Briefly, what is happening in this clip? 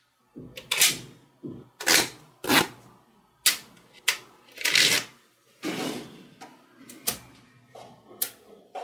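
Small metal magnetic balls clicking and snapping together as they are set in place and pushed into rows.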